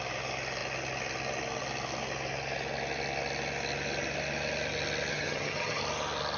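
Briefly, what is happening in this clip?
New Holland 3630 tractor's diesel engine running steadily under load, pulling a fully loaded trolley.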